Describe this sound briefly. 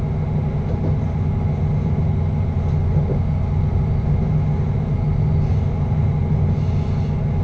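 Passenger train running steadily, heard inside the driver's cab: a constant low engine drone and running rumble with a few steady hum tones.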